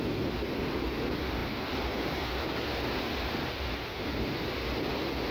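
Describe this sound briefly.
Surf breaking and washing up a sandy beach, a steady rushing wash of waves, with some wind on the microphone.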